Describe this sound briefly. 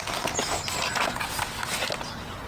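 Cardboard product box being handled and opened: scattered rustles and light taps of paperboard as the box is turned and a booklet is slid out. Faint bird chirps sound now and then.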